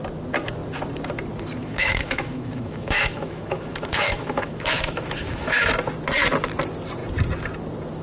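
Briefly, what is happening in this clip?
Hand ratchet clicking in short runs as T15 Torx screws are driven into the ignition control module on a coil pack, the clicks coming quickly at times.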